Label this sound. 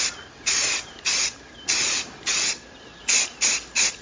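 spray paint can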